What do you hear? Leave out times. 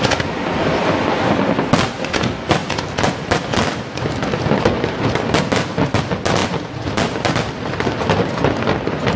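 Aerial fireworks shells bursting.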